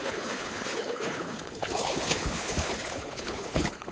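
Chinook salmon thrashing in shallow river water as it is netted: a rapid, irregular run of splashes and sloshing, loudest from about one and a half seconds in, with a sharp splash near the end.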